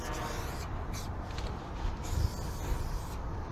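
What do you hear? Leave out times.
Aerosol spray paint can hissing in bursts, cutting off and starting again many times as lines are sprayed, over a steady low rumble.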